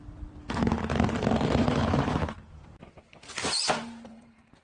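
A car tyre rolls over a row of dry, crunchy toasted biscuit slices and crushes them in a dense crackling crunch lasting about two seconds. A second, shorter crunch follows as a tyre rolls onto a foil-wrapped object, a little before the end.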